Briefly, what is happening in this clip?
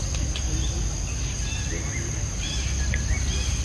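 Outdoor ambience of a steady, high-pitched insect drone over a low rumble.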